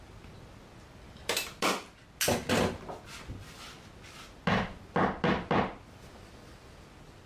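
A hand staple gun snapping staples through upholstery fabric into a wooden seat base, four shots in the first three seconds. About two seconds later come four quick hammer knocks on the stapled edge, about a third of a second apart.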